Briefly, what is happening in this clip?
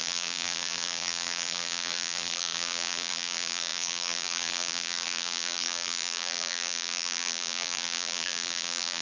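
Steady hiss with a faint electrical hum from an outdoor webcam microphone.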